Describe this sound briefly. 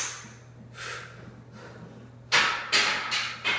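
Heavily loaded barbell (about 395 lb) being racked into the hooks of a steel power rack: a quick run of about six metal clanks, the last leaving a ringing tone. Before it come two hissing breaths from the lifter.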